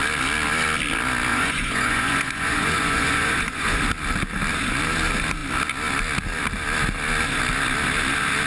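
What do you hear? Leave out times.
Motocross bike engine heard close up from an onboard camera, revving up and down with the throttle as the bike races over a dirt track.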